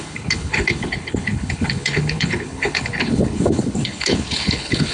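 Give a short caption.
Light metallic clicks and clinks, irregular and scattered, as brake caliper bolts are handled and threaded in by hand on a car's disc brake caliper.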